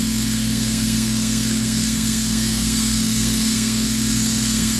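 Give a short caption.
Stovetop pressure canner at pressure, hissing steadily as steam seeps past its barely jiggling weighted regulator, over a steady low hum; the weight has not yet broken into full rocking.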